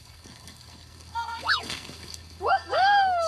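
A high voice cries out twice in excitement as the girl slides down the wet water slide: a short cry that leaps up in pitch, then a long loud 'wheee' that falls in pitch. Water trickles faintly on the slide.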